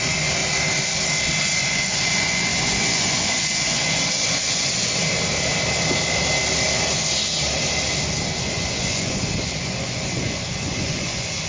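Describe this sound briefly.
The IAE V2500 jet engines of an Airbus A320-232 whine at taxi power as the airliner taxis.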